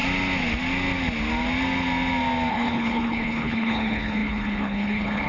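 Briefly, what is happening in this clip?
Triumph Daytona 675 three-cylinder engine at racing speed, its pitch climbing through the gears with quick drops at each upshift.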